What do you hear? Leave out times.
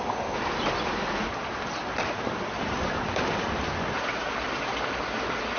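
Steady rain hiss, with a few sharp taps standing out over it.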